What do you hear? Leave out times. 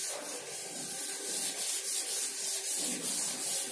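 Duster wiping marker writing off a whiteboard: faint, quick back-and-forth scrubbing strokes.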